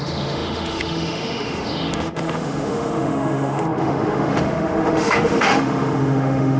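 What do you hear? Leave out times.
Helicopter passing overhead.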